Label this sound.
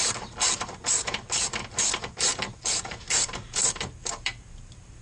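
socket ratchet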